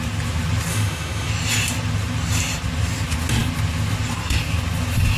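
Hands kneading soft momo dough on a board: quiet pressing and rustling with a couple of knocks, the loudest about three seconds in and another a second later, over a steady low hum.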